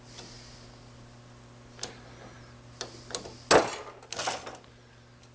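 Ratchet strap being released from tension: a few sharp metallic clicks from the ratchet buckle, the loudest a snap just under four seconds in as the strap lets go.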